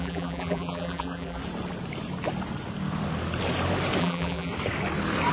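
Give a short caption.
Outdoor river ambience with wind buffeting the microphone over a steady low hum.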